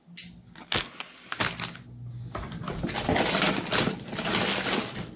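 A sharp knock about a second in, then plastic packaging rustling and crinkling, growing louder, as hands rummage through a cardboard shipping box full of bagged lures.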